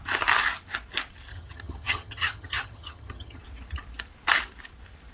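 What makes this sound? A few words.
eating toast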